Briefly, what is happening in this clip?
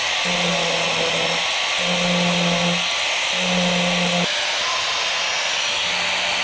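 Angle grinder with a sanding disc running continuously, sanding a wooden knife handle. The motor's pitch wavers slightly under a dense, hissing grind.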